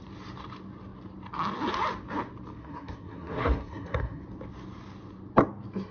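Zipper of a fabric insulated lunch bag being pulled open in several short strokes, with one sharp click near the end as something hard is handled.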